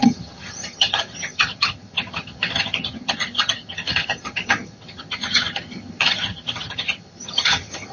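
Typing on a computer keyboard: a quick, irregular run of faint key clicks as a name and an email address are typed in.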